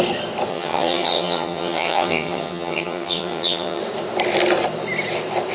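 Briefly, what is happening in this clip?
Pencil scratching across plywood in short, quick strokes while tracing an outline, with birds chirping throughout.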